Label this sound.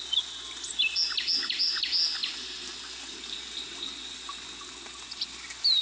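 bird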